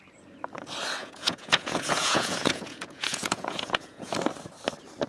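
Paper pages of an instruction manual being turned and handled: a crackling rustle of paper with many small clicks, starting about half a second in and dying down near the end.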